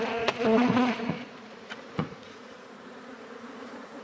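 Honeybees buzzing close by, strongest in the first second and a half and then faint, with a couple of sharp knocks from the wooden hive boxes as the hive is opened.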